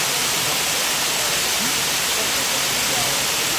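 Waterfall pouring over rock into a plunge pool: a steady, even rush of water.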